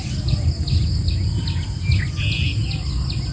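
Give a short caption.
Outdoor ambience: birds chirping on and off over a steady low rumble.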